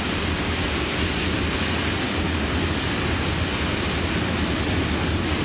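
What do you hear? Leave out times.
Steady rushing noise, with wind on the microphone, as an ÖBB Talent electric multiple unit approaches slowly.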